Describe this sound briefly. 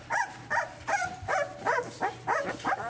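Young XL American Bully puppy crying.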